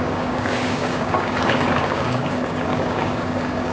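Mutton simmering in its broth in an aluminium pot: a steady bubbling hiss with a low steady hum beneath it. A wooden spoon stirs through it near the end.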